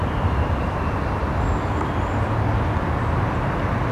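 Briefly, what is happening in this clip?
Outdoor field ambience: a steady low rumble and hiss, with a few faint, high bird chirps now and then.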